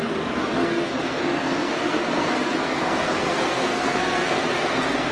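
A steady, loud mechanical rumble and hiss with a hum that wavers in pitch.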